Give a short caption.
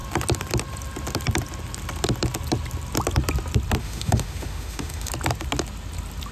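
Steady rain falling on a wet street and into puddles.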